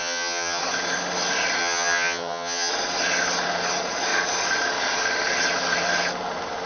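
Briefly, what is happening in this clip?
Steel bayonet part ground against a running bench sander.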